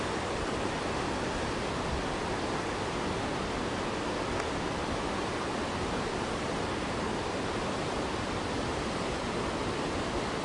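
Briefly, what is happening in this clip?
Whitewater rapids rushing through a rocky gorge: a dense, steady rush of water that does not change.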